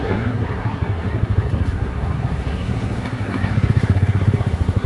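An engine idling, with a fast, even low chug.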